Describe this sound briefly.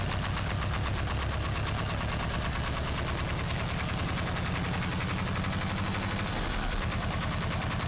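Ursus farm tractor's diesel engine running steadily at idle, with an even knocking beat.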